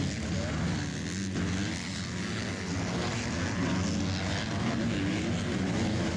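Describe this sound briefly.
Motocross bikes racing on a dirt track, their engines revving up and down as they work through jumps and corners.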